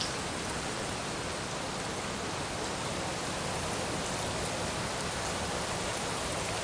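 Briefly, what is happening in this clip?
Heavy monsoon-season downpour falling steadily on tree leaves, with a few sharper drop ticks.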